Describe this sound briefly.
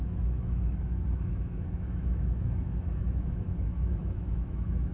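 Cabin sound of a moving NJ Transit Arrow III electric multiple-unit railcar: a steady low rumble of wheels and running gear on the rails, with a faint hum over it.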